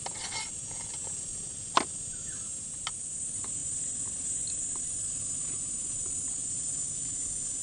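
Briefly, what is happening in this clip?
Steady high-pitched insect chorus.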